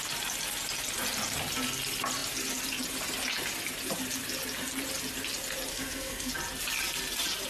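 Bacon and a fried egg sizzling in a frying pan: a steady hiss with scattered crackles of hot fat, and a spatula scraping and clicking against the pan, the sharpest click about two seconds in.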